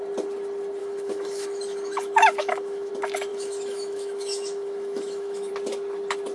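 A steady hum with faint crinkles and taps of plastic film as thin pastry is rolled by hand. About two and a half seconds in, a short animal call rises and falls once.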